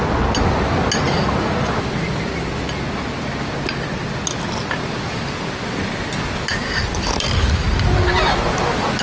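Metal spoons clinking a few times against a ceramic bowl as small mung-bean balls are dipped and turned in beaten egg yolk, over a steady background hiss.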